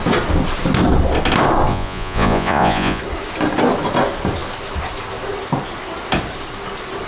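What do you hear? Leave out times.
Wooden wall boards knocking and scraping as they are pushed and fitted into place.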